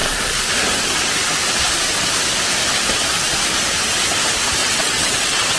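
Butakovsky waterfall, thin streams of water falling and splashing down a rock face: a steady, even hiss of falling water.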